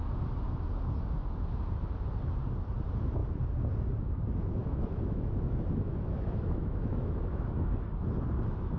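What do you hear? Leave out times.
Car driving along a road.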